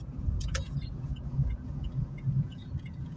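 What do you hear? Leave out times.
Opel Meriva driving slowly, heard from inside the cabin: a steady low engine and road rumble with scattered sharp clicks and small rattles.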